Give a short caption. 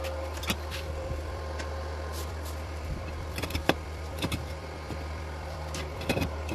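A steady low hum, with scattered light taps and clicks of a marker and steel rule against a thin steel square tube while lines are drawn on it.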